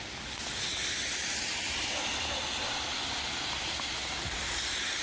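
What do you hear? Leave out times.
Outdoor hiss with light wind rumbling on the microphone.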